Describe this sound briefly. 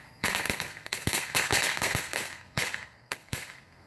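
Small 'Cracker Barrel' ground firework crackling.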